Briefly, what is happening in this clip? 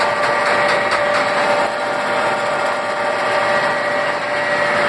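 Milling machine running a friction stir weld, its spinning tool pressed into the joint between two metal plates: a steady mechanical whine with a few held tones.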